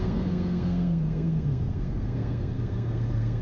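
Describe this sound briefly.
Turbocharged Honda Civic drift car's engine running under load at steady high revs.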